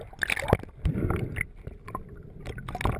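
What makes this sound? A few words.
water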